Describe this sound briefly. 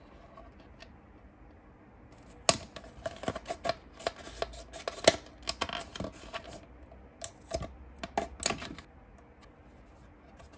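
Hands handling a candy kit's packaging: creasing and folding a paperboard tray and rustling foil powder sachets, with bursts of sharp clicks and crinkles.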